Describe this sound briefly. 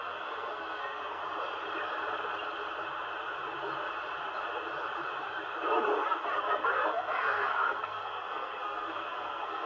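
CRT 7900 CB radio receiving on AM at 27.225 MHz.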